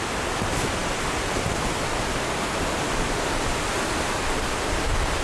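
Raging mountain river running high with spring snowmelt: a steady, even rush of whitewater.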